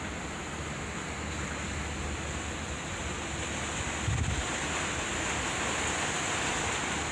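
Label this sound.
wind noise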